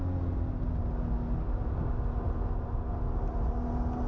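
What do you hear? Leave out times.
Alfa Romeo SZ's 3.5-litre V6 heard from inside the cabin at racing speed, the revs climbing and falling through the corners. Several gear changes break the note, each a sudden step in pitch.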